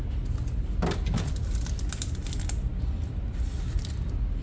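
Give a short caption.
Drinks and snacks being set on refrigerator shelves: a few light knocks and clicks of a can, a yogurt cup and cartons against the shelves, over a steady low hum.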